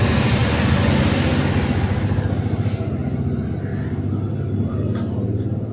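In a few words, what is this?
vehicle engine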